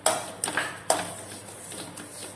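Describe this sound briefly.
Slotted stainless steel spatula scraping and stirring semolina roasting in ghee in a stainless steel kadai: irregular scrapes against the pan with light metal clinks.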